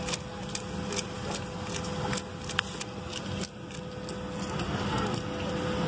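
Steady low rumble and hum inside a jet airliner's cabin at the gate, with a steady whine and a scatter of light clicks; it grows somewhat louder in the second half.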